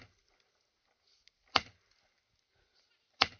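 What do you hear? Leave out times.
Heavy hand tool striking stone to break it up.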